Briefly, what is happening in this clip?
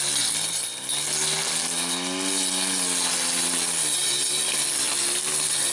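Homemade brush cutter with a 775 DC motor on 24 volts, its steel-plate blade whining steadily.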